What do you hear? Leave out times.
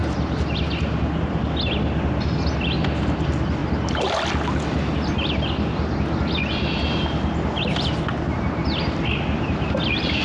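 Open-water outdoor ambience from a small fishing boat: a steady low hum with scattered short high chirps, likely birds.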